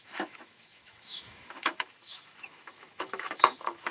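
Scattered light clicks and knocks of a plastic car jump starter and its clamp leads being handled, the sharpest click near the end.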